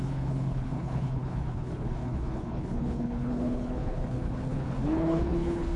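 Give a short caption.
Porsche 992 GT3's naturally aspirated flat-six heard from inside the cabin at full throttle.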